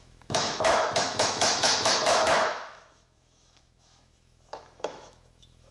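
Magnetic tack hammer driving a half-inch brad into a quarter-inch sheet: a quick run of about a dozen light taps, around five a second, each with a slight ring, starting about half a second in. Two more single taps follow near the end.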